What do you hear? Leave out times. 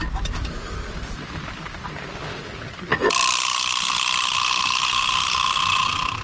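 Petromax cast-iron Dutch oven being handled: light clinks as it is set down.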